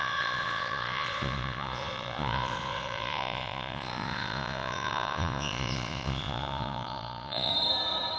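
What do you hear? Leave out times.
Basketball bouncing on a hardwood gym floor during play, with players' voices calling out and echoing around the hall.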